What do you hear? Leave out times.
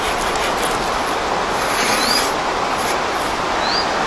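Outdoor ambience.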